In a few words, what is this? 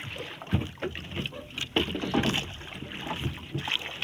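boat engine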